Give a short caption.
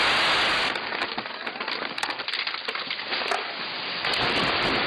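Loud crackling static noise with scattered sharp snaps, settling into a steadier hiss.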